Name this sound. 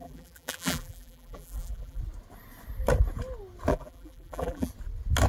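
digging tool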